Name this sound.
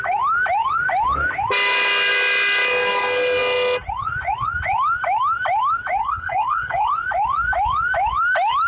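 siren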